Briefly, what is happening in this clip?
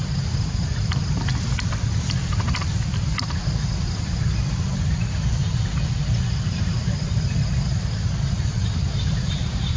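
Outdoor ambience.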